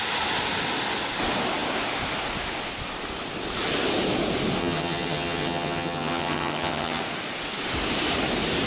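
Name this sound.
ocean waves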